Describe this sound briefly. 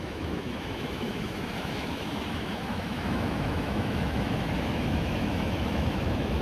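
Atlantic surf breaking and washing in over the shore and around a concrete breakwater, a steady rushing wash, with wind buffeting the microphone.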